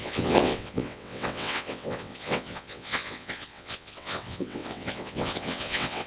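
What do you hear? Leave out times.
A pug puppy scuffling on carpet after a plastic wiffle ball: a dense, irregular run of scuffs and clicks.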